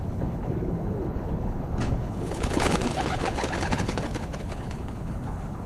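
Pigeons cooing softly, with a run of crunching footsteps on broken plaster and rubble about two to four seconds in.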